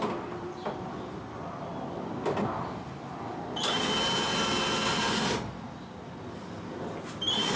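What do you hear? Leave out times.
Cordless drill/driver whining as it drives a screw into a door frame.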